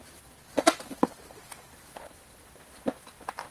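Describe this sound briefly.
Microfiber cloth wiping and rubbing a removed snowmobile plastic side panel, with irregular short rubs and knocks as the panel is handled on the concrete floor.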